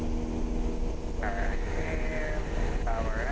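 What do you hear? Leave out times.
Single-engine propeller airplane's engine and propeller droning steadily in flight, heard inside the cockpit.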